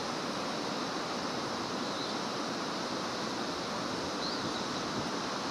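Steady outdoor rushing noise, an even hiss with no rhythm, with two faint short high chirps in it.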